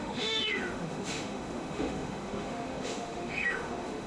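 Kitten meowing twice, two short high mews about three seconds apart, each bending up and then falling in pitch.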